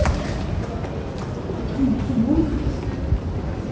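Pedestrian street ambience: a steady background hum with people's voices in the background, one voice rising a little about two seconds in. A single sharp click comes just after the start.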